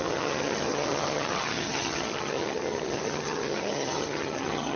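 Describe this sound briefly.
Pack of late-model stock cars racing around the oval, engines running at speed with their pitch wavering as they pass.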